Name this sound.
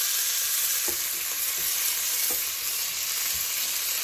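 frying food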